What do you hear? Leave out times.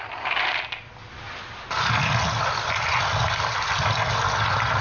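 Dried cowpea seeds rattling as they are tipped from a steel bowl into a plastic basin.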